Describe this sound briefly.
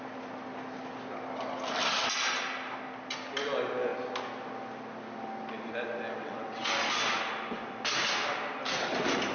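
Knocks, bangs and scrapes of a wooden crate and shop equipment being pushed and slid into place against a wall, echoing in a large room, over a steady hum and indistinct talk.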